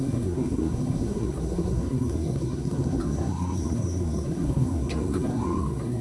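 Baby macaque cooing twice, each a short call that rises and falls, about two seconds apart, over a steady low rumble.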